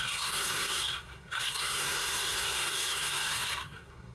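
Electric motor and drivetrain of an RC monster truck held off the ground, wheels spinning free under throttle in two bursts: a short one through the first second, then a longer one from about one and a half seconds until near the end. This is the throttle test of a newly bound Flysky GT3C receiver.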